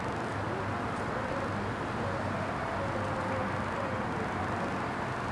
Mid-Town Belvedere, Baltimore, MD, USA - wind/tree
October 2016